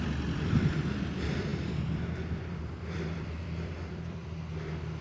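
Toyota Hilux pickup driving past close by across a ploughed field, its engine a steady low hum that slowly fades as the truck pulls away.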